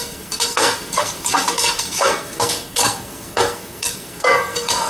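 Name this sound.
utensil and bowl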